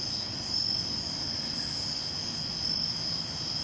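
Steady high-pitched trilling of crickets, an unbroken night insect chorus, over a low rumbling noise.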